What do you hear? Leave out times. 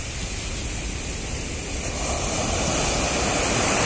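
Sea waves breaking and washing up a sandy beach in a choppy sea.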